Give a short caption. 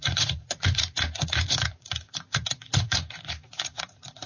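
A snake rake scrubbing in and out of a Brinks 30 mm brass padlock's pin-tumbler keyway: a dense run of rapid metallic clicks and scrapes as the pins are jostled.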